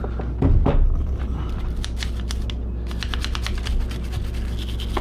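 Nylon brush scrubbing solvent and carbon from a single-action revolver's frame around the firing pin, in quick, scratchy, clicking strokes that come fastest around the middle. Two sharp knocks sound a little under a second in.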